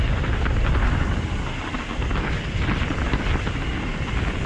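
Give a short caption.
Wind rushing over an action-camera microphone as a Canyon Strive enduro mountain bike descends a rough, partly icy dirt trail, with knobby tyres rolling over the dirt and the bike knocking and rattling over bumps. A steady loud rush with scattered knocks throughout.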